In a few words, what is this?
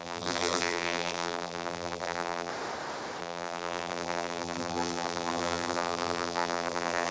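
ocean waves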